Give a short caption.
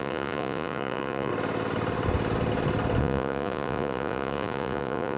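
Kubota walking tractor's single-cylinder diesel engine running steadily as its cage wheels churn through a flooded rice paddy, with a few short knocks.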